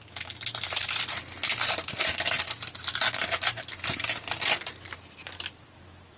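A foil trading-card pack wrapper being torn open and crinkled, with the cards being pulled out, for about five seconds.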